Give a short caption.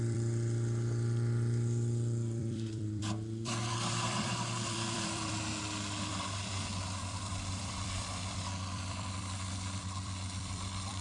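Firesport portable fire pump engine running at high revs under load.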